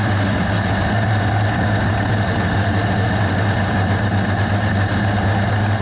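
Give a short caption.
USRA B-Mod dirt-track race car's V8 engine running at a steady, fairly even speed, heard from inside the cockpit.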